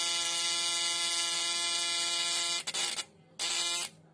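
A homemade 12-volt fish stunner buzzing steadily as its contact breaker drives the coil, with the hiss of its high-voltage spark arcing into paper and setting it alight. The buzz cuts off a little under three seconds in, then sounds again in short spurts before stopping.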